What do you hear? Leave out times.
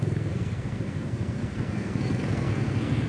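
Motorcycle engine running with a steady rumble of road and wind noise while riding through city traffic.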